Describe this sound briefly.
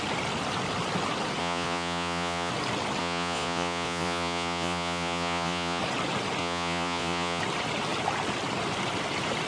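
Running water flowing steadily, as of a stream, with an even rushing that does not change.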